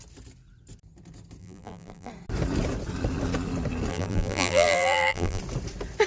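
A low rumble comes in suddenly about two and a half seconds in and keeps going. Near the end come two high, wavering calls, the second about a second long.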